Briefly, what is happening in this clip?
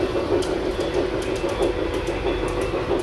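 Garden-railway model steam locomotive running toward the microphone along the track, a steady hum with wheels clicking on the rails, growing slowly louder as it approaches.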